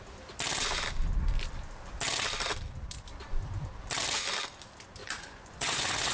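Lancer Tactical M2 heavy machine gun airsoft replica, powered by compressed air at 80 PSI, firing four short full-auto bursts of about half a second each, a rapid chatter of shots, with a second or so between bursts.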